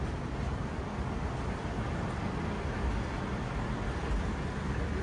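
Steady low rumble of a Hong Kong double-decker tram running along its rails, mixed with surrounding street traffic.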